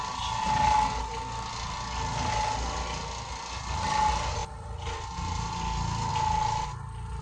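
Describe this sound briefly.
Oreck Orbiter orbital floor machine running: a steady motor hum and whine as its pad scrubs carpet.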